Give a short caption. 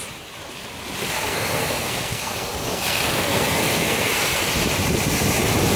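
Sea waves breaking on a pebble beach and washing up the shingle.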